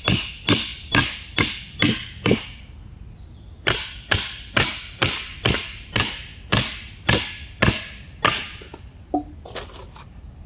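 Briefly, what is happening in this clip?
A hatchet chopping wood on a stump.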